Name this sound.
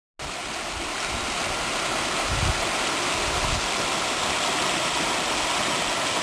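stream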